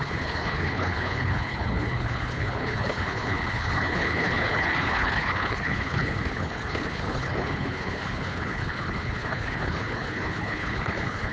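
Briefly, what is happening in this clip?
Driving noise heard from inside a vehicle's cab in slow city traffic.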